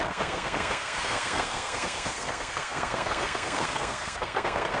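Wind rushing and tyre roar of a car travelling at motorway speed, with no distinct engine note; the high hiss drops away about four seconds in.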